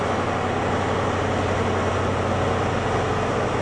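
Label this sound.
diesel train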